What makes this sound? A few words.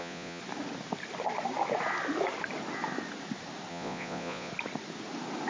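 canoe paddle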